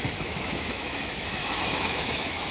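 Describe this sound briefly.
A freight train passing.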